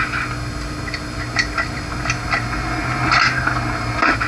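A Winchester Model 1897 pump shotgun fires once, a single sharp report about four seconds in, with a few lighter clicks before it. The sound is thin, as if played back through a television speaker.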